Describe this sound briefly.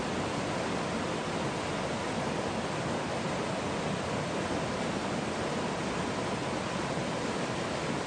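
Grail Falls, a tall waterfall cascading over rock cliffs, giving a steady, loud rush of falling water.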